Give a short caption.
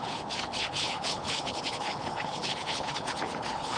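Bristle brush scrubbing over engine-bay plastics in quick strokes.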